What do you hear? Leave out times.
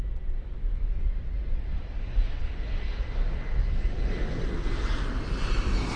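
Jet airliner passing low overhead on its landing approach.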